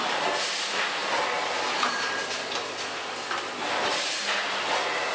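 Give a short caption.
Vertical form-fill-seal packaging machine for granules running: a steady mechanical clatter with repeated hissing and clacking bursts as it cycles.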